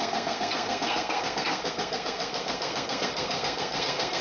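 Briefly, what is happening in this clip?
Hydraulic breaker on a Caterpillar mini excavator hammering the concrete road surface with rapid, even blows.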